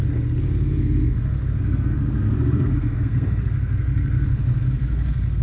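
A motor vehicle's engine running steadily under way, with a constant low engine note and road noise.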